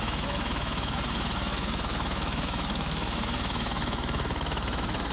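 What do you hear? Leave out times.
Helicopter running steadily, its rotor giving a dense low chop under a constant engine noise.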